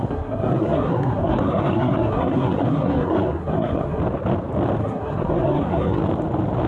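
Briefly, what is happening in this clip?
Wind blowing across the microphone on an open mudflat shore: a steady rushing noise that swells and dips a little, with no distinct separate sounds.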